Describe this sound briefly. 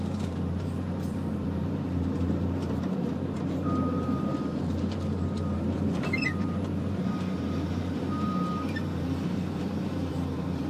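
Cat 568 LL forest machine running steadily under work, heard from inside its cab as the grapple swings and piles logs.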